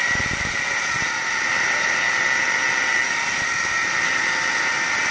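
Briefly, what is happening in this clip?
Electric angle grinder cutting into the steel wall of an LPG gas cylinder: a steady whine of the spinning disc over a gritty grinding hiss.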